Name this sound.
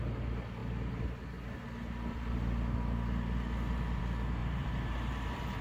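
motor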